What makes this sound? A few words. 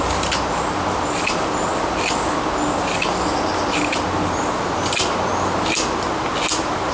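knife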